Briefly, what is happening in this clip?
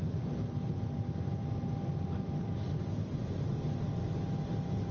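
Steady cabin drone inside an Embraer E190 climbing after takeoff: its General Electric CF34-10E turbofan engines and the airflow over the fuselage make a low, even hum, with a steady tone and fainter higher whine tones above it.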